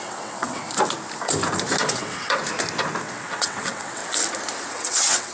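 Footsteps and light handling knocks: scattered soft thumps and clicks, several about half a second apart in the first half, with a few more near the end.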